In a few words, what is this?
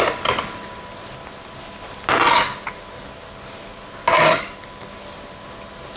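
spoon on pan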